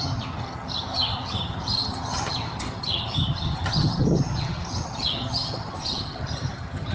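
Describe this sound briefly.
Small birds chirping rapidly and repeatedly under the arena roof.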